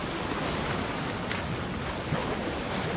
storm sea close
Heavy wind recorded at the coast of western Norway